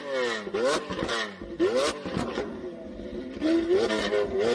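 Lamborghini Aventador's V12 engine revved in repeated sharp blips, the revs shooting up and then falling away about once a second, with sharp cracks from the exhaust between some blips. The revving eases for a moment partway through, then resumes with shorter blips near the end.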